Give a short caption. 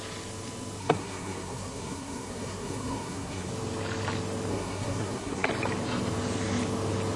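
Dark stock being strained through a steel chinois, a ladle pressing it through while the liquid runs into the pot below, with a few light metal clinks of ladle on strainer. The running noise grows slowly, over a steady low hum.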